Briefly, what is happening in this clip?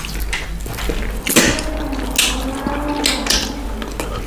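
Eating by hand: fingers pinching and working plantain fufu in slimy okra and ogbono soup.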